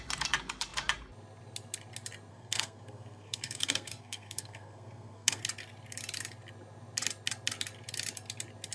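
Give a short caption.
Keys clattering on an IBM Model F buckling-spring keyboard as a sentence is typed, sped up, in irregular runs of sharp clicks over a low steady hum.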